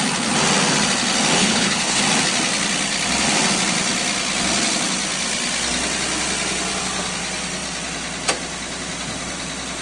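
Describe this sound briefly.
Dodge A-100 van's engine idling steadily, heard up close at the open engine bay.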